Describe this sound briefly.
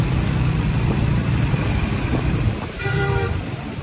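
A 2023 Kymco KRV 200 scooter's engine running under way in traffic.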